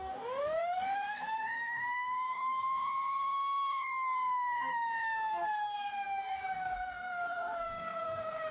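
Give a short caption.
Fire engine's mechanical siren.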